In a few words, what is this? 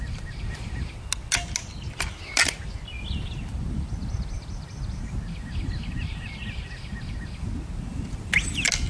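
air rifle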